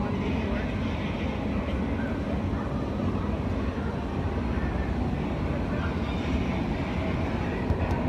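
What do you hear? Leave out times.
Strong, steady rushing wind from a hurricane simulator's blowers, with the simulated wind at about 53 to 79 mph.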